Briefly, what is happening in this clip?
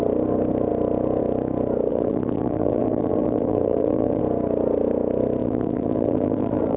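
Yamaha Grizzly ATV's single-cylinder four-stroke engine running steadily under way.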